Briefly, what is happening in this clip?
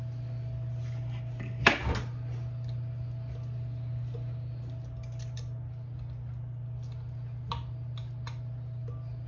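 Pancake batter poured from a blender jar into a cast iron pan of foamy butter.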